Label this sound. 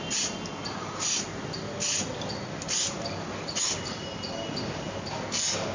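spray paint can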